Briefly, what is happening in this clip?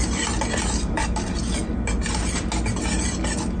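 Wire whisk stirring a liquid mixture in a stainless steel pan: faint, irregular scraping and light clicks of the wires against the pan.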